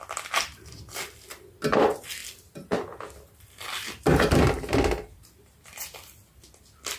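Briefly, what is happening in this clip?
Mandarin tangerine peel being torn off by hand in short, irregular rips and crackles.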